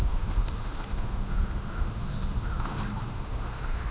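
Wind buffeting a body-mounted action-camera microphone: a loud, steady low rumble, with a few faint clicks.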